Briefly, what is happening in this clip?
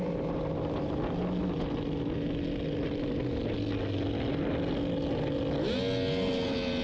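Race-boat outboard engine running hard at speed on a tunnel-hull race boat.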